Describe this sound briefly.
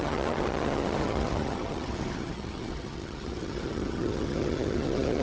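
Rough sea surf breaking and washing up a sandy beach.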